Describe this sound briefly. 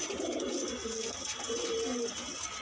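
Domestic pigeons cooing in a loft, a string of low warbling coos one after another.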